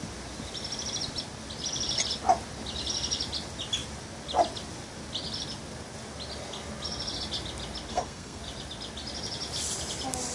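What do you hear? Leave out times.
Baby chicks peeping over and over in high-pitched trills.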